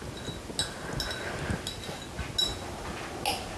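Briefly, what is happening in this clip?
Small glass bowl clinking faintly while grated cheese is shaken out of it: about half a dozen light ticks, each with a brief glassy ring.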